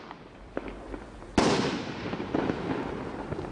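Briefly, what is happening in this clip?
World Class Fireworks 'Pigskin' firework cake firing its shots.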